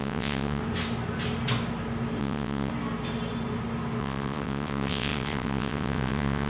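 A pink slicker brush scratching through a dog's ear fur in about five quick strokes, then light clicks of grooming scissors and a comb being handled, over a steady low hum.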